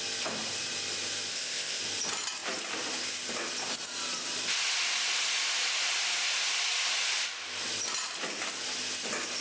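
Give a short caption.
Automatic hinge assembly machine running through its cycle: clicking and knocking of pneumatic actuators and parts moving in the fixture.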